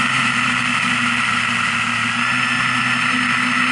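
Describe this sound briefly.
RC model airplane's motor and propeller running in flight, heard from a camera mounted on the plane: a steady drone and whine over rushing wind.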